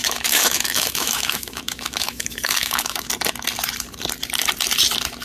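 Plastic blister packaging and a foil trading-card pack crinkling and crackling as they are twisted and pulled open by hand, with the loudest crackles near the start and again about two and a half seconds in.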